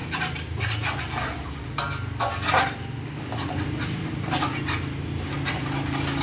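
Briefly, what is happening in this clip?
Metal spatula scraping and knocking against an aluminium wok in irregular strokes as tempoyak is stirred and broken up.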